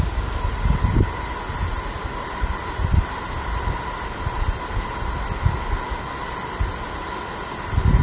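A chorus of crickets chirring in a steady high-pitched band, with wind buffeting the microphone in low gusts that are strongest near the end.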